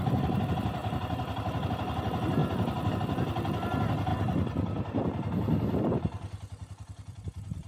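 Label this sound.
motorcycle engine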